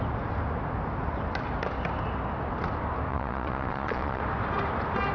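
Skateboard wheels rolling over stone paving, with several sharp clacks from the board popping and landing and a short scrape as it grinds along a stone ledge.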